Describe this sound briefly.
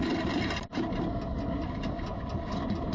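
Continuous rattling and rumbling during the 2011 Tōhoku earthquake: dense rapid clicking over a low rumble and a steady hum, with a few brief drop-outs. It is the sound of the camera and its surroundings being shaken by the quake.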